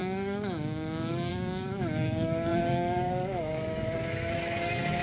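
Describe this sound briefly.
Racing motorcycle accelerating hard down a drag strip. Its engine note climbs steadily and drops sharply at each of four upshifts.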